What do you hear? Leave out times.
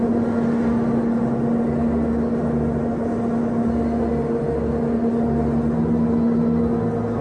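Haeusler three-roll plate bending machine running, a steady machine hum.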